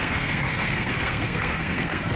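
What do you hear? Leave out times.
Diesel locomotive engine running steadily.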